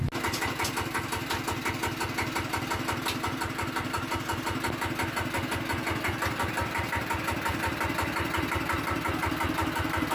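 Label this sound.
tractor engine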